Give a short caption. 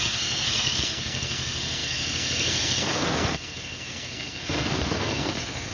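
Large vertical band saw running and cutting through thick tree trunks and stumps: a steady high whine under loud sawing noise that swells and eases as each piece is pushed through the blade, with brief lulls between cuts.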